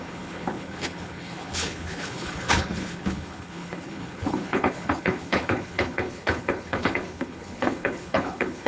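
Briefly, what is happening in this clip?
A rolling pin rolling out roti dough on a board: a couple of separate knocks.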